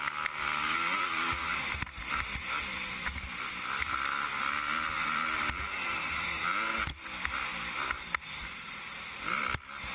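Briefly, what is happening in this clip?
Suzuki 250 motocross bike's engine being ridden hard, its pitch climbing and dropping again and again through acceleration, shifts and backing off, with wind rushing over the helmet-mounted microphone and a few knocks from the bumps.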